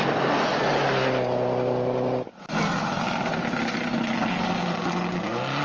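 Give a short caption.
Rally cars at speed on a gravel stage: the engines run hard at high revs, with the pitch rising and falling as the drivers come on and off the throttle, over a steady hiss of tyres and gravel.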